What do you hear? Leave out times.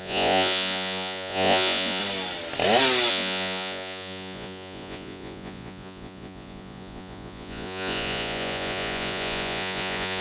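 Suzuki Satria 120 two-stroke single-cylinder engine breathing through an aftermarket CMS under-frame exhaust with ABRT20 silencer, revved on the stand.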